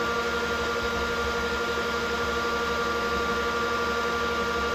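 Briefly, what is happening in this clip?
Wood lathe running at a steady speed, spinning a felt buffing wheel in its chuck while a resin piece is polished against it: an even hum with a few fixed whining tones and a soft hiss, unchanging throughout.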